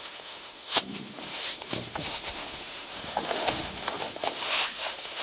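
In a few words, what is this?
camping gear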